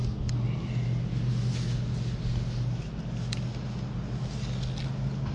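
A steady low mechanical hum at a fixed pitch, running on over an even hiss, with a few faint clicks.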